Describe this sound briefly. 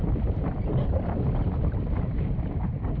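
Loud, steady wind buffeting the microphone, with water sounds from a Sunfish sailing dinghy under way.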